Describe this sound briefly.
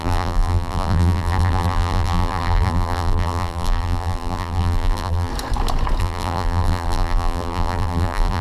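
Mountain bike riding on a dirt forest trail: tyres rolling over packed dirt and small stones, with a constant low rumble and scattered clicks and rattles from the bike.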